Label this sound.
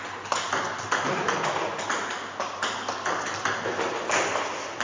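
table tennis ball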